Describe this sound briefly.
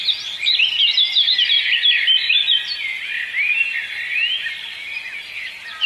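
Many small birds chirping and twittering together in a dense, continuous chatter of short high calls.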